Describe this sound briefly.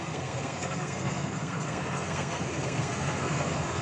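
Rice combine harvester's engine running steadily while it cuts standing rice: a low, even drone that grows gradually louder as the machine comes closer.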